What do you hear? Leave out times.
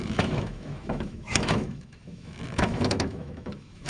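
Rowing an aluminium jon boat with wooden oars.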